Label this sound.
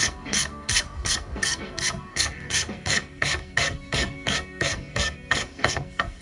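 file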